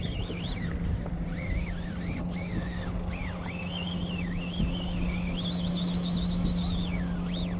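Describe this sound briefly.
Mercury outboard motor running steadily at trolling speed, with wind and water noise on the microphone. Over it a thin, high whine wavers up and down the whole time.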